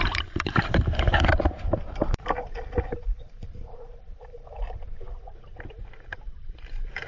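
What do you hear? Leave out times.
Water sloshing and splashing.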